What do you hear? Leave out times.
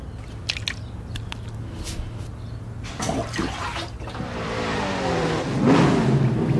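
Soft clicks and rustles of small objects being handled.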